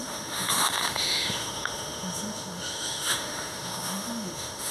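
Steady high-pitched insect drone in the open air, with a short rustle a little under a second in and a sharp click near two seconds in.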